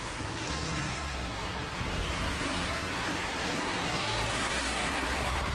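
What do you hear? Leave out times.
A car passing on the street.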